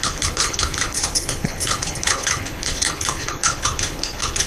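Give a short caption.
Steel wire whisk beating raw eggs in a glass bowl: a quick, steady run of clicks as the wires strike the glass, with the wet slap of the egg mixture.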